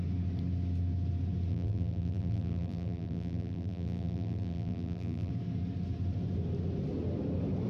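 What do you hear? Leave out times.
Poma 12-place gondola lift station machinery running: a steady low hum with a steady higher whine above it, as cabins are moved through the station.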